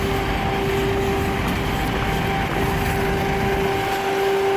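City street background noise: a steady rumble and hiss with a constant mid-pitched hum running through it.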